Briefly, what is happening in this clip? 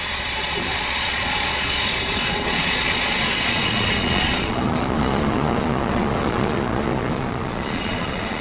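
GWR Class 43 HST diesel train arriving at a station platform.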